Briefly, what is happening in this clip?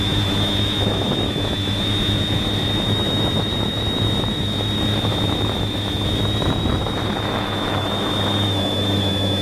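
Quadcopter's brushless motors and 15-inch propellers running in flight, heard from a camera mounted on the craft: a steady high whine that wavers slightly in pitch over a low hum from the props.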